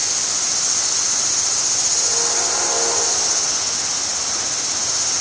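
Steady high-pitched insect chorus. A distant train horn sounds faintly about midway and again near the end, as a train approaches.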